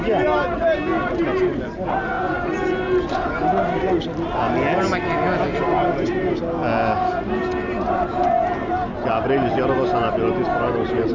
Athens. Interview with trade unionists - 06.05.2010
Ilias Vrettakos, assistant chairman, ADEDY.
Jiorgos Gabriilidis, assistent chairman, GESAE.
Ελλάδα, European Union, 11 May 2010, ~13:00